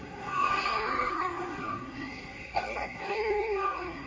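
An infant crying hard: two long wails with a sharp gasp of breath between them, as her ear is being pierced.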